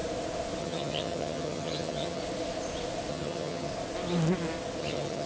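A flying insect buzzes loudly and briefly past the microphone about four seconds in. Behind it runs a steady low outdoor hum with faint, short high chirps.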